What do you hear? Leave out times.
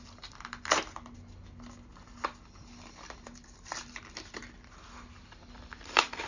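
Plastic blister pack and cardboard of a computer mouse's packaging being torn open by hand.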